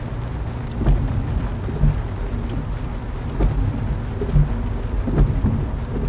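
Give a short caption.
Rain hitting a car window, heard from inside the car: a steady deep rumble of rain with frequent, irregular louder drop hits.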